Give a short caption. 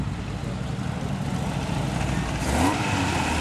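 Prewar racing car engines running and revving, the engine note wavering up and down.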